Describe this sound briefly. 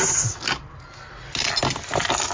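Metal jewellery clinking and jingling as it is handled on a tabletop: a silver-coloured chain charm bracelet is picked up and shifted about.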